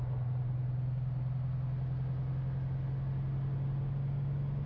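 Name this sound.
truck engine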